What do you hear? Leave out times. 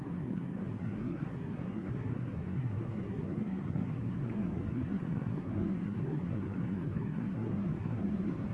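Ocean surf breaking along a wide sandy beach: a steady, even roar with no single wave standing out.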